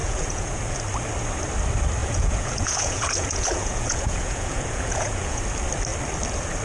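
Shallow mountain stream running steadily, with a few small splashes and clicks around two and a half to three and a half seconds in as a landed fish moves in a landing net held in the water.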